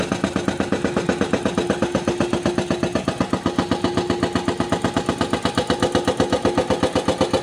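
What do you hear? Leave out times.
Excavator-mounted hydraulic breaker pounding a cracked concrete road slab.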